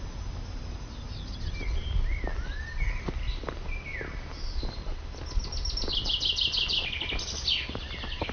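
Songbirds singing outdoors: a string of short sweeping whistles and chirps, with a rapid trill of repeated notes in the middle, over a low steady rumble and scattered faint clicks.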